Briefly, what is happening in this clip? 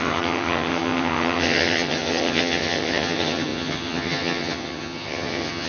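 Bachmann Thomas N scale model locomotive's small motor running with a faint steady hum while it pulls its two coaches, the wheels ticking lightly over the track joints and turnouts. The locomotive is kept at a fairly high speed because it still runs poorly.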